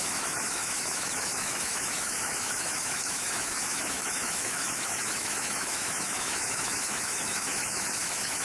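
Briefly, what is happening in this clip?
Steady rainfall: an even, unbroken hiss of rain with no separate drops or other sounds standing out.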